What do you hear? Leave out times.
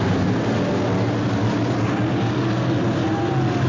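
A pack of dirt-track sport modified race cars' V8 engines running hard at racing speed, a loud, continuous engine sound that swells and eases slightly as the cars circle the oval.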